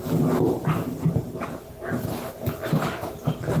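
Three-month-old Airedale Terrier puppies play-wrestling, with a run of about ten short puppy vocal noises that stop near the end.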